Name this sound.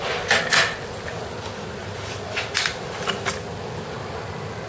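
air rifle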